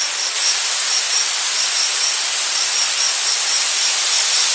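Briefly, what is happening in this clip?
Insect chorus: a steady high drone with rapid pulsed cricket-like chirping throughout.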